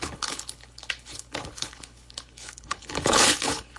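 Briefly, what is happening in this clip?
Hands squeezing, kneading and pressing thick slime, with sticky crackling and sharp pops as air pockets burst. The pops come in quick runs separated by quieter squishing.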